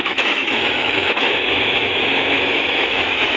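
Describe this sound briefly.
Force Balwan 550 tractor's diesel engine running hard under load, straining to pull a loaded trolley that has got stuck in a soft field.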